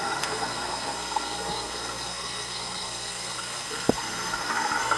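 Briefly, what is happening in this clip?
Underwater sound of a scuba dive: a steady hiss with two spells of the diver's exhaled regulator bubbles.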